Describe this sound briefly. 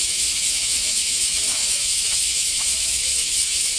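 Outdoor market ambience: a steady high hiss over faint chatter from a crowd of people, with a low rumble underneath.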